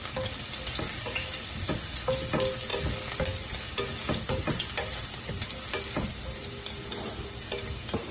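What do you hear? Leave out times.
Chopped garlic sizzling in hot olive oil in a stainless steel pan, stirred with a wooden spoon that scrapes and taps against the pan with many short ticks.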